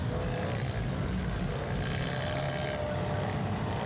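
Engines of off-road trucks and ATVs running: a steady low hum, with a higher engine tone coming in about halfway through and wavering slightly near the end.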